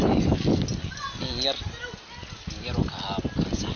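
A goat bleating once with a wavering pitch, about a second in, with men's talk around it.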